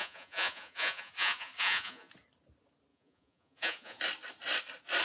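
Kitchen knife sawing back and forth through a foam pool noodle, about three strokes a second, in two runs with a pause of about a second between them.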